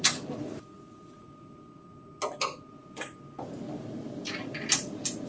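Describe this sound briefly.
Light, scattered clicks and ticks of a flathead screwdriver working screws on a printer's metal bin cover, a dozen or so spaced out irregularly.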